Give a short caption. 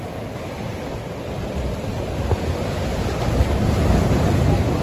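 Sea surf washing over and around boulders on a rocky shore.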